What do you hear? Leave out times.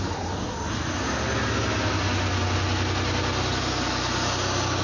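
Porsche 911 3.2 Carrera air-cooled flat-six starting for the first time on newly fitted fuel injectors.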